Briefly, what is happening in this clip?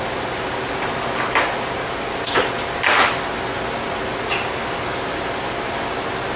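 Steady room hiss with about five short knocks and clicks.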